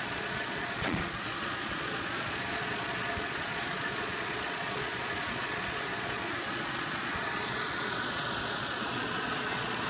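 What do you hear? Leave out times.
Small gas-turbine jet engine of a jet-powered kart running loudly and steadily, with a high turbine whine over the exhaust noise.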